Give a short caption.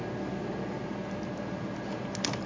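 A steady low hum throughout.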